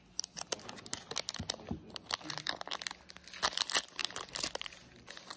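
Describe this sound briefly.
A small plastic blind-pack eraser wrapper being torn open and crinkled by hand.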